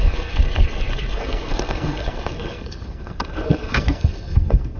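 A hooked musky thrashing and splashing at the surface right beside the boat, with several sharp splashes and thumps near the end.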